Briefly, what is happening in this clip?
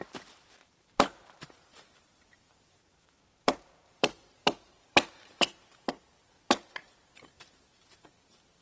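Hatchet splitting a short round of firewood on a log, with about a dozen sharp wooden chops. There are two single strokes.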